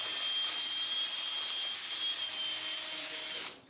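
A power drill drives a Tailwell2 tail-trimmer attachment and its oscillating cutter blade. It runs at speed with a steady high whine, then stops abruptly near the end.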